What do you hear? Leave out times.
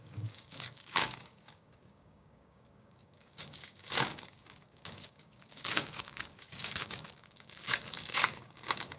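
Baseball card packs being torn open, their wrappers crinkling in irregular bursts.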